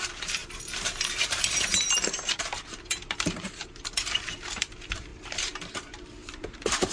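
Broken glass clinking and rattling as debris is handled and shifted, with many small knocks and clatters, and a few bright ringing clinks about one and a half seconds in.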